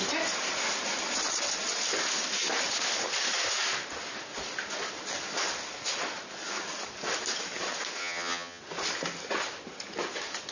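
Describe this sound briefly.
A small dog chewing a hard treat, with irregular crunches and clicks, mixed with the rustle of a handheld camera being moved about.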